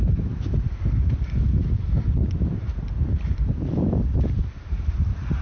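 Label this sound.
footsteps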